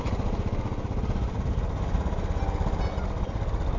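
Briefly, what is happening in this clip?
Royal Enfield Desert Storm motorcycle's single-cylinder engine running steadily, a continuous fast train of low thuds.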